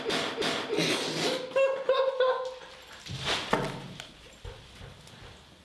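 Muffled spluttering and coughing from a man whose mouth is stuffed with marshmallows, with a drawn-out whining groan about two seconds in, as he spits them into a paper towel; it dies down about four seconds in.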